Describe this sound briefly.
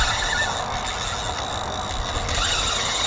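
Fishing reel's drag buzzing steadily as a hooked stingray pulls line off, over a steady low rumble.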